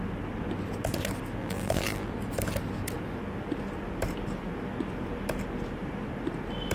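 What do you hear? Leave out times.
Computer keyboard keys clicking in scattered, irregular taps over a low background hiss.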